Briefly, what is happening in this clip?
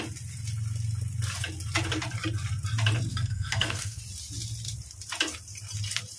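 Egg-dipped bread slices frying in oil in a frying pan, a steady sizzle, with a spatula scraping and tapping the pan many times as the slices are pressed and turned. A low steady hum runs underneath.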